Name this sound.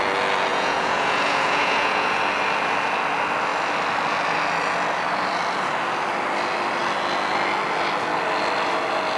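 model airplane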